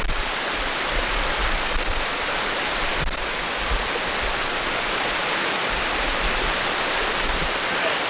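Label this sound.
waterfall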